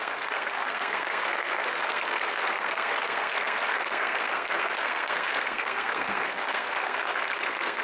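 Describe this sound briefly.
Audience applauding: dense, steady clapping from many hands that starts suddenly.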